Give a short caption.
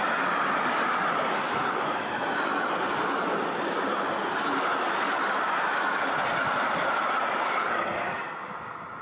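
Container freight train passing close by: the sound builds as it approaches.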